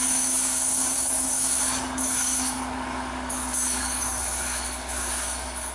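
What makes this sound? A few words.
diesel train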